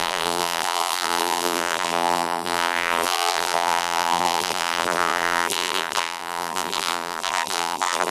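Skateboard wheels rolling and carving on a concrete bowl, the rolling noise swelling and fading as the board moves, with several sharp clacks of the board and trucks striking the concrete.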